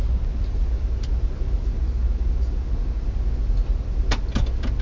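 Steady low rumble of a passenger train in motion, heard from inside the coach. A single sharp click comes about a second in, and a quick run of four or five sharp clicks comes near the end.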